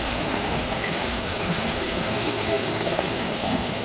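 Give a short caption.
Steady outdoor ambience: an even, water-like hiss with a continuous high-pitched whine running through it.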